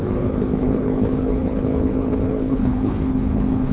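A 2017 Suzuki GSX-S150's single-cylinder engine running at steady revs while under way, with wind rushing over the microphone. The engine note shifts slightly about three seconds in.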